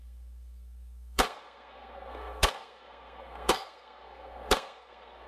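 Glock 17 9mm pistol firing four shots about a second apart, the first about one and a half seconds in, each shot trailing a long echo.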